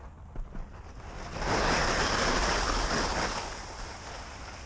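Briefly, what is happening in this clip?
Skis sliding and scraping on firm spring snow during a turn on a steep slope.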